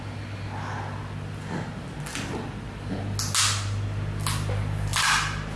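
Coloured pencil drawing on a workbook page: four short scratchy strokes on paper in the second half, over a steady low hum.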